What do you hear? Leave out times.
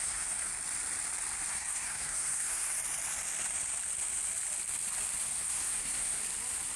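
Water running steadily over a small artificial rock cascade and splashing into a shallow pond, a continuous trickling murmur.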